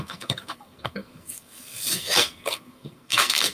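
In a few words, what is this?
foil wrapper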